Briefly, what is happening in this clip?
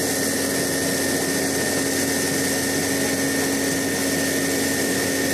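Electric vacuum pump of a mobile bucket milking machine running steadily, a constant mechanical drone with a steady tone, while the milking cluster is on the cow.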